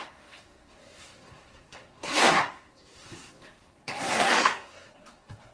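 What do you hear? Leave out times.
Table being set: plates, bowls and paper napkins slid across a plastic-coated tablecloth, making four short swishes.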